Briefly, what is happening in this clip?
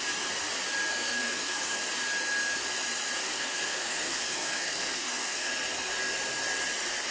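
Cordless Dyson stick vacuum running at a steady pitch while being pushed back and forth over a rug: a rush of air with a steady high whine on top.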